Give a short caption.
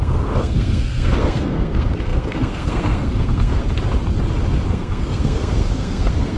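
Wind buffeting the action camera's microphone as a low rumble, over the rattle and knock of a Specialized Turbo Levo electric mountain bike rolling fast down a dirt trail.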